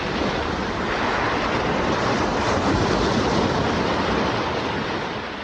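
Sea surf washing in waves, a rushing swell that builds and then slowly fades away near the end.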